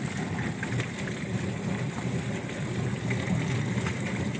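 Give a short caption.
Drum-style chicken plucker running steadily, its spinning rubber-fingered plate tumbling scalded birds against the drum to strip their feathers, with water spraying into the drum from a hose nozzle.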